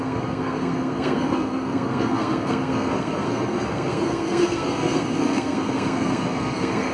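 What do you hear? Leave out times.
Steady rumble of trains on the rails, heard from inside a passenger carriage, with a steady hum, as a long standard-gauge container freight train passes on the next track.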